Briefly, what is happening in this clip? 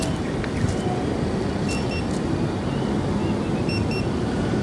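CFly Faith 2S drone's low-battery warning.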